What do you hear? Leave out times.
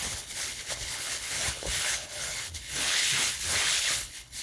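A squishy stress ball squeezed and rubbed by hand close to the phone's microphone, making irregular scratchy rubbing sounds that come and go in swells.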